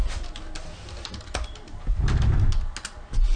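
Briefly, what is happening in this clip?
Computer keyboard typing: scattered key presses and clicks, with a few dull thumps.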